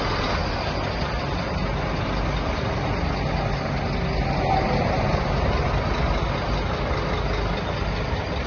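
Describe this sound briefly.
Scania P230 lorry's diesel engine running as the lorry drives slowly past and turns.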